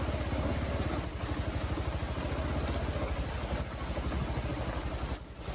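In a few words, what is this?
motorcycle engine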